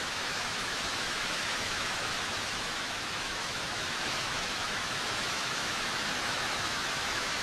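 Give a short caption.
Steady rain falling, an even hiss with no distinct drops or thunder standing out.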